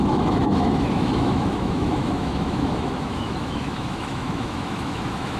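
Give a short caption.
Thunderstorm: rolling thunder over steady rain.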